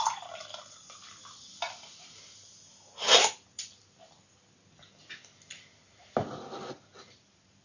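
Fanta Fruit Twist poured from a can into a glass mug for about a second at the start. About three seconds in comes a loud, brief slurp from the mug, and a short dull knock follows near the end.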